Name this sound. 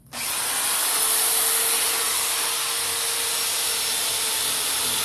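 drill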